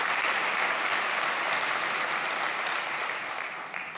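A large audience of deputies applauding, the clapping thinning and fading gradually toward the end.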